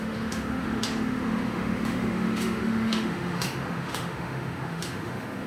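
Close-miked chewing of crispy paneer: irregular wet mouth clicks and smacks, roughly one or two a second, with a louder smack near the end as the fingers go into the mouth.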